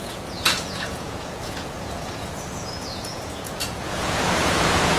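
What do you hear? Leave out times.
Birds chirping in short falling notes over a quiet outdoor background, with a few sharp clicks and light knocks from hands working on the trailer's awning arm.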